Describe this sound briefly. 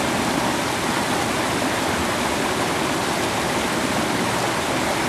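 Small forest waterfall cascading over rock ledges into a shallow pool: a steady, unbroken rush and splash of water.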